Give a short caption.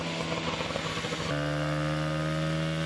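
Small petrol engine of a portable fire pump running at high revs.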